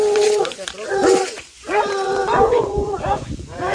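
Hunting hound baying in about four long, drawn-out calls in a row: the dog is on a wild boar's trail.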